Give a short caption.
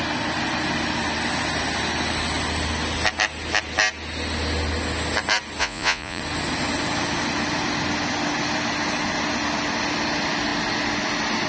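Diesel engines of loaded Mitsubishi Fuso heavy cargo trucks labouring up a hill grade, a steady low drone.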